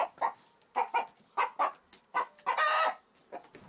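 Domestic chicken clucking in short runs of calls, with one longer squawk about three seconds in.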